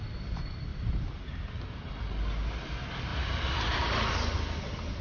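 A road vehicle passing on the street, its sound swelling to a peak about four seconds in and then fading, over a low traffic rumble. There is a short horn toot near the start.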